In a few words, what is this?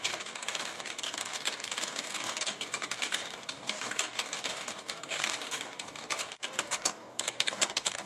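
clicking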